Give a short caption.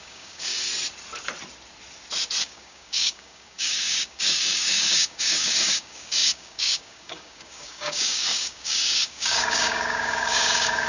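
Airbrush spraying paint in many short hissing bursts as the trigger is pressed and released.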